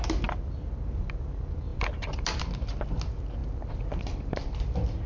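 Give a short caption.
A West Highland white terrier playing with a bone: a scattering of sharp clicks and knocks.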